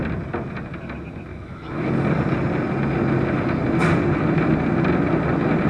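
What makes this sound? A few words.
robot motor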